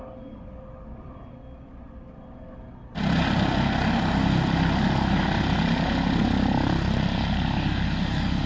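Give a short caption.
Airbus ACH145 (five-bladed H145) helicopter running on the ground with rotors turning.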